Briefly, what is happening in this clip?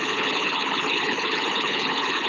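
Farm tractor diesel engines running steadily under load, from a tractor bogged down to its axles in soft paddy-field mud.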